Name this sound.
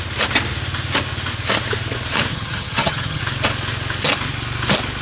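hoe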